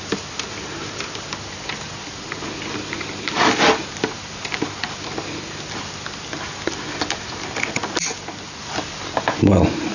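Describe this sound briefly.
Handling noise of cables and plastic connectors.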